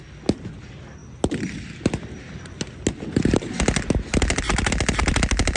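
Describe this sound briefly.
Blank gunfire in a battle re-enactment: scattered single shots and short volleys.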